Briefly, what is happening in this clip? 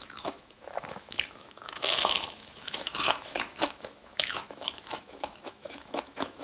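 Close-miked crunching and chewing of a batter-fried Korean hot dog's crispy crust: steady crackly chewing, with several louder bites along the way.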